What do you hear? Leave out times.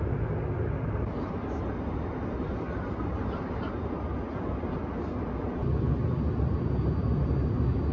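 Steady jet cabin noise inside a Bombardier CRJ-550 regional jet in flight: the even rush of airflow and the two rear-mounted turbofans, with small shifts in level and tone a few times.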